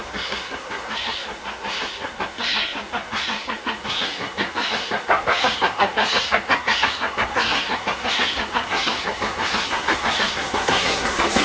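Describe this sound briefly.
Steam locomotive hauling a passenger train towards the listener and working hard, with a steady rhythm of chuffing exhaust beats.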